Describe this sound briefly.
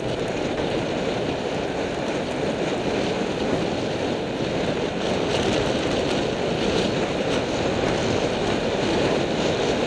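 Wind rushing over the microphone of a camera on a road bike riding at speed.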